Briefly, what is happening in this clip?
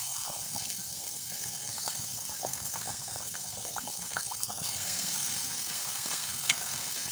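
Breaded potato nuggets deep-frying in hot oil.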